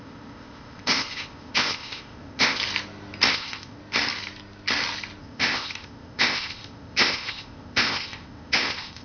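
A rhythmic mechanical rasping from the rebuilt model diesel-electric's chassis: about twelve short, sharp bursts, one roughly every three-quarters of a second, starting about a second in. A steady low hum runs underneath.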